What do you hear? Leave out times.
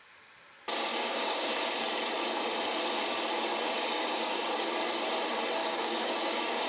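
Steam locomotive, Southern Railway S15 No. 847, hissing steam loudly and steadily.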